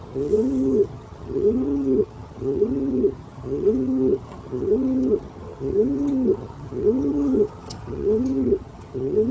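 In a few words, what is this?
pigeon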